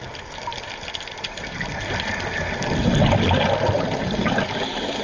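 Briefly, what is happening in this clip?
Underwater ambience.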